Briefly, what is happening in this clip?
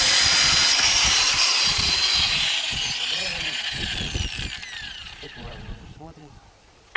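Angle grinder running at full speed, cutting through the steel rod of a handmade hacksaw frame.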